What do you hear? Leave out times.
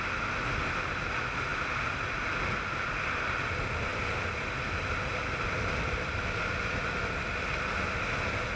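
Suzuki RF400 inline-four sport bike under way at a steady cruising speed: engine running under a loud, even rush of riding noise, with no marked revving or gear changes.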